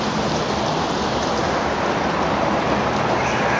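Steady rain falling, an even hiss that holds without a break.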